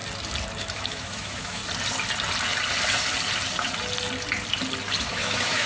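Battered cempedak (a small jackfruit) fritters deep frying in hot oil: a steady bubbling sizzle, with a few sharp ticks about four to five seconds in.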